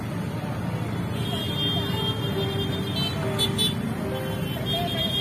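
Street traffic in a jam: car and motorbike engines running close by, with sustained horn tones and people's voices in the background.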